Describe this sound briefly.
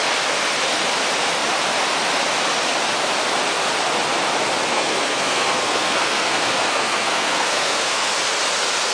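The Chagrin Falls waterfall on the Chagrin River: a loud, steady rush of falling water that does not change.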